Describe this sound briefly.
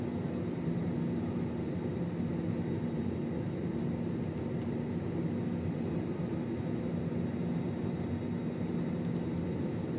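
Steady cabin noise of an Airbus A320 airliner in flight, heard from a window seat: engine and rushing-air noise, with a faint low steady hum underneath.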